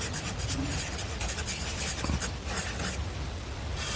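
Marker pen writing on a white board: faint, quick strokes of the felt tip that stop about three seconds in.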